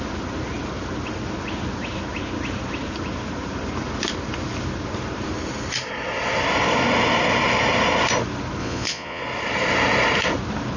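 Revolver-shaped butane jet torch lighter being fired twice: a sharp click of the trigger, then the jet hissing for about two and a half seconds until a click cuts it off, then a second click and a shorter hiss of about a second. A few lighter clicks from the lighter's mechanism come before and after.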